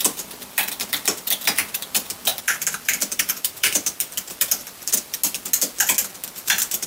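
Typing on Apple Magic Keyboards: a fast, uneven run of soft scissor-switch key clicks, first on the 2021 iMac's colour-matched keyboard and then on the older Magic Keyboard. The keys sound exactly the same on both.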